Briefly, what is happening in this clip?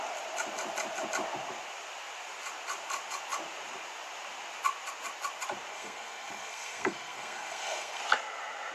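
Felt-tip permanent marker dabbing stripes onto a pinched clump of bucktail fibres, heard as a scatter of small ticks over a steady background hum.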